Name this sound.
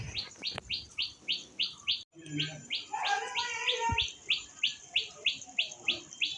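bird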